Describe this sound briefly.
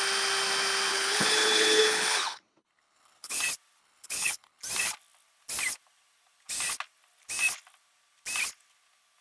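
Cordless drill with a small 3/32-inch bit drilling pilot holes through a plastic kayak deck.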